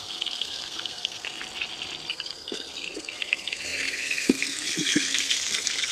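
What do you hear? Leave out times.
Red chilies, shallots and garlic with a block of shrimp paste sizzling in hot oil in a steel wok. A few knocks come from the metal spatula and slotted skimmer against the wok.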